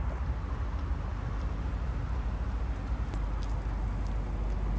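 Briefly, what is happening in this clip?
2023 Range Rover Autobiography's 4.4-litre twin-turbo V8 running steadily with a low, even rumble.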